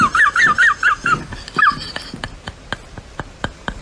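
Kitten making rapid, high, wavering whimpering squeaks for about two seconds, then a run of faint even clicks, about four a second.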